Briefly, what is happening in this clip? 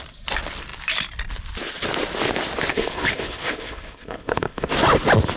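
Camping gear being packed by hand: a nylon stuff sack rustling and being pulled, with scattered sharp clinks and clicks from its metal parts.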